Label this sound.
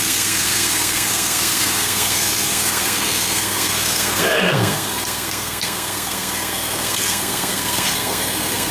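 tap water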